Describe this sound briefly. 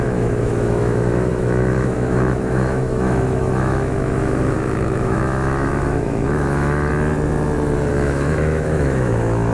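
Kawasaki Z125 mini bike's single-cylinder engine running through an aftermarket full exhaust while riding.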